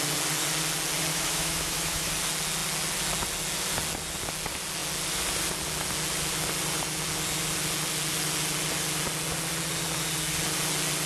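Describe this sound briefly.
Quadcopter drone's motors and propellers humming steadily, with wind buffeting the onboard microphone.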